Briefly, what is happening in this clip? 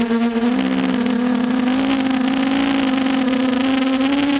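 Brushless motors and propellers of a 250-size FPV quadcopter whining steadily, heard from the onboard GoPro Hero3, the pitch sliding up and down as the throttle changes.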